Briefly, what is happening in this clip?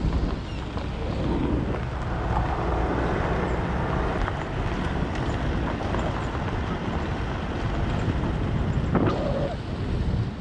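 Boat on a trailer being towed over a rough dirt road: a steady low rumble of tyres and jolting, with wind buffeting the boat-mounted microphone.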